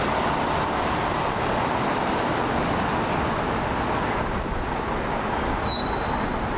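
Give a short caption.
Steady city street traffic: cars and buses driving past.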